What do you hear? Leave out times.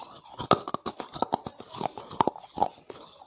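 A person biting and chewing crunchy food close to a clip-on microphone: many sharp crunches.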